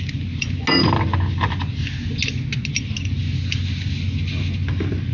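Kawasaki CT125's single-cylinder engine idling steadily, with a few sharp metallic clinks over it, the loudest about half a second in with a brief ring.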